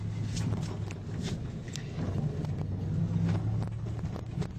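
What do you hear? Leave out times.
The 1998 Dodge Ram 2500's 8-litre Magnum V10 running on the move, without much of a roar.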